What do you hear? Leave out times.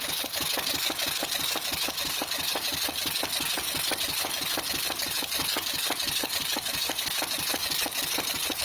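6 hp Briggs & Stratton single-cylinder OHV engine, fitted with a big flywheel, a muffler and an atmospheric (suction-opened) intake valve, running steadily with a rapid, even firing beat.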